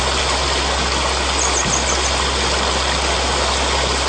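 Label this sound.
stream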